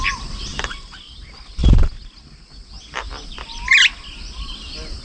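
Several birds chirping and calling at a bird table, short calls and whistles overlapping over a steady high hiss. A loud, short thump about one and a half seconds in.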